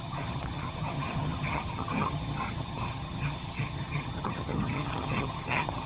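A yellow Labrador puppy panting in quick, faint breaths, about three a second, while tugging on a rope. A single sharp click comes near the end.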